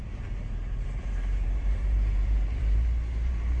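A car's engine and road rumble heard from inside the cabin, a deep steady drone that grows louder about half a second in as the car pulls away from a turn.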